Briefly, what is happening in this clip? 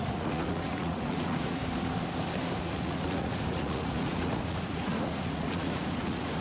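Water rushing and splashing along a motorised SUP board under way, with wind buffeting the action-camera microphone. Under the rushing runs a faint steady hum from the board's Flipsky 65220 electric motor.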